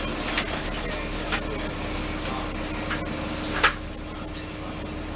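Lobster boat's engine running steadily with a steady hum, and a few sharp knocks over it, the loudest about four seconds in.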